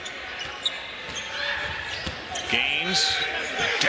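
A basketball being dribbled on a hardwood court, a few scattered bounces, heard quietly over low arena crowd noise with faint voices.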